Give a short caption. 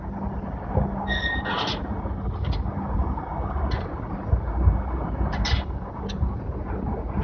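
Outdoor ambience: a low, steady rumble of wind on the microphone and distant traffic, with a faint steady hum.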